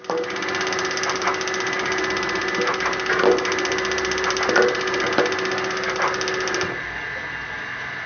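Audion AHM 380R flow-wrapping machine running as biscuits are fed in: a steady mechanical whirr with a humming tone and scattered clicks from the mechanism. The running sound drops away for about a second and a half partway through and again briefly near the end, the machine pausing where there is a gap in the biscuit feed (no product, no bag).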